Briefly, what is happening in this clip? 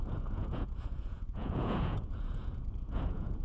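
Kona mountain bike ridden over a dirt trail, heard through a helmet camera.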